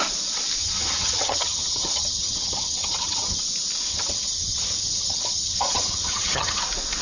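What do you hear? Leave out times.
Footsteps and rustling in undergrowth, as scattered short crackles and scuffs, over a steady high hiss.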